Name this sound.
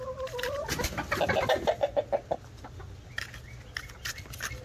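chicken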